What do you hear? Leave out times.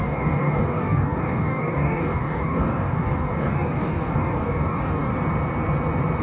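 Steady cabin noise of an Airbus A319 in flight, heard from a window seat beside the wing: the drone of its CFM56 jet engines and rushing airflow, with a thin, steady high whine over a low hum.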